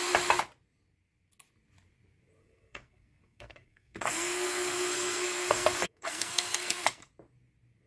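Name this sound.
drill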